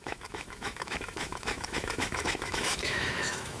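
Angle-adjustment knob of a Work Sharp Precision Adjust knife sharpener being wound all the way up, giving a rapid, even run of small plastic clicks.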